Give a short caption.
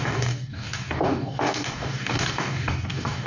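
Spatula scraping and knocking against a coated pan, stirring a thick tender coconut and jaggery mixture, in many irregular clicks and scrapes over a low steady hum.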